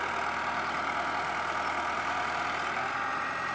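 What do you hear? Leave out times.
Engine of a sugarcane grab loader running as the loader drives and lifts a load of cane.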